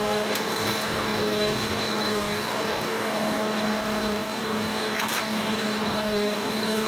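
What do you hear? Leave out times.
Upright bagless vacuum cleaner running on carpet with a steady high-pitched whine, and a few sharp cracks as crunchy debris is sucked up through it.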